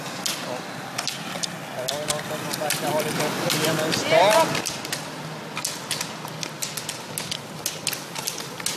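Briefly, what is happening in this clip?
Roller-ski pole tips striking asphalt.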